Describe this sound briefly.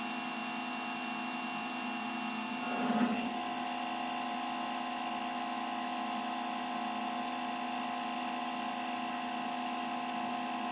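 Power washer running steadily with a constant whine.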